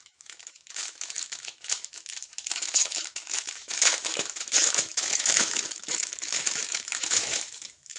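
Clear plastic packaging of a diamond painting kit crinkling and rustling as it is handled, starting about a second in and loudest in the middle.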